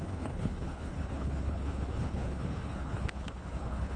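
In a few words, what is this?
diesel locomotive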